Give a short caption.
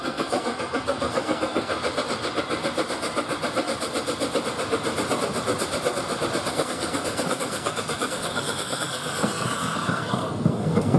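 Flying Scotsman, an LNER A3 three-cylinder steam locomotive, working steam as it approaches, its exhaust chuffing in a rapid, even beat that grows steadily louder.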